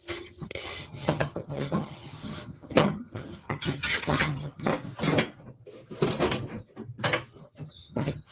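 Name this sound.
tire handling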